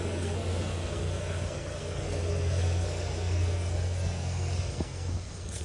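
A motor vehicle's low engine rumble, swelling in the middle and fading out near the end.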